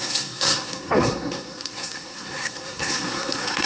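Papers being handled and shuffled on a table, with one solid thump about a second in and a quick cluster of sharp clicks near the end.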